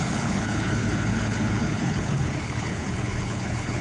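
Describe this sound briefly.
Diesel engine of a CVS Ferrari reach stacker running steadily.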